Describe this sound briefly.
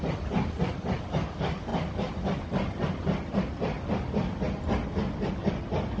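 Steam locomotive 75014, a two-cylinder BR Standard Class 4 4-6-0, exhausting in a steady, even run of chuffs as it pulls away.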